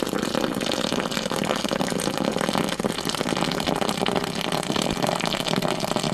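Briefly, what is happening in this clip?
Hot water poured from a camp kettle into a glass French press in one steady stream.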